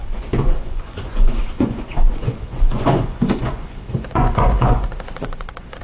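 Footsteps climbing wooden stairs, irregular thuds. About four and a half seconds in come three loud knocks on a door in quick succession.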